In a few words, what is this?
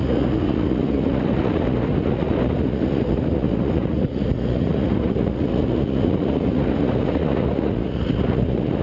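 motorcycle engine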